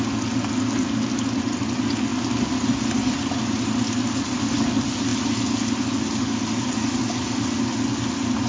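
Chopped onion, garlic and tomato sizzling in oil in a frying pan as they are stirred with a wooden spatula, over a steady low hum.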